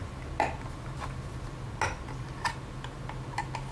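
Small screwdriver tip clicking against the metal case of a 3.5-inch hard drive as it is wedged under the label, with two sharper clicks about half a second and two seconds in and lighter ticks between, over a low steady hum.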